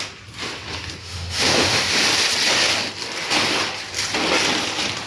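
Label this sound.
handling noise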